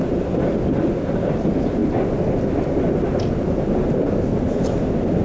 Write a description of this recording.
icebreaker opens a ship channel through the ice, the city, the country & me: february 12, 2012